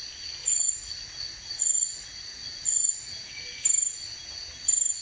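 Night insects: a steady high-pitched insect drone, with a sharp, high cricket-like chirp repeating about once a second.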